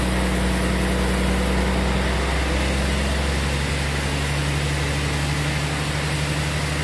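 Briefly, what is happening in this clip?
Large band sawmill running with a steady mechanical hum as its blade saws through a big trembesi log.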